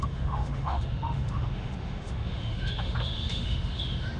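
Short, quick bird calls, fowl-like, come in a run in the first second and again about three seconds in. A steady low rumble runs underneath.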